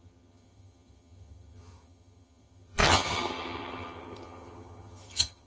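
A single shot from a Rossi Tuffy .410 single-shot shotgun, one loud crack about two and a half seconds in that echoes away over about two seconds. A sharp metallic click follows near the end.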